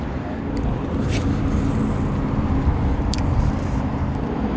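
Steady low engine drone running throughout, with two faint clicks about one and three seconds in.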